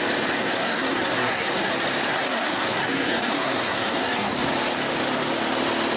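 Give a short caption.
ATV engine running steadily while riding along a gravel trail.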